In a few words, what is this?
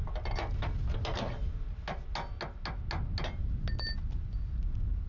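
trailer hitch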